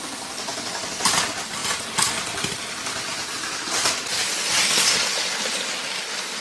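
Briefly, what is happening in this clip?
LEGO Power Functions train motors whirring as toy trains run on plastic track, with occasional sharp clicks and rattles from the wheels and cars.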